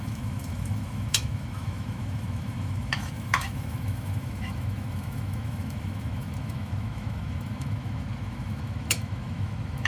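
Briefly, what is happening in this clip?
Steady low machine hum, with a few short, sharp clinks scattered through it.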